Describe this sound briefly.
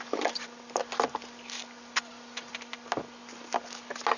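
Nylon umbrella fabric crinkling and rustling as it is handled and pressed down on a workbench, with scattered sharp clicks and taps.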